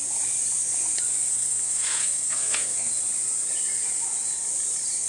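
Insects chirring in one steady, high-pitched drone.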